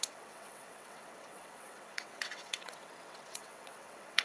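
A sheet of origami paper being folded and creased by hand: a few short, scattered crinkles and clicks from the paper, the sharpest near the end.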